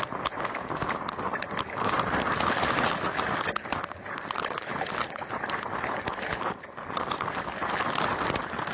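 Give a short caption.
Wind-driven heavy rain pelting the camera and vehicle, a dense rushing noise full of many irregular sharp taps of drops striking.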